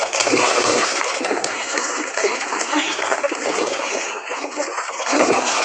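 Water in a well sloshing and rushing steadily, with small splashes scattered through it.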